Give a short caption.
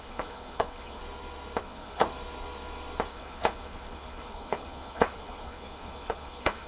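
TIG welding arc from a WS-250 inverter welder striking and burning steadily on steel angle iron.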